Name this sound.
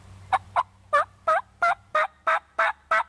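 turkey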